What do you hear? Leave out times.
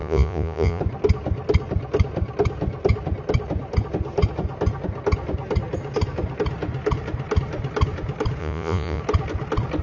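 Engine idling steadily with an even, rapid chugging beat.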